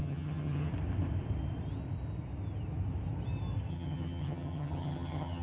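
Steady low rumble of open-air city ambience, with no firework bangs. Faint, thin, high whistling tones come and go from about two seconds in.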